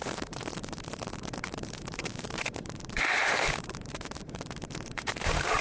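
Wind buffeting the small onboard camera's microphone, with handling knocks and rustle, and a louder gust of noise about three seconds in.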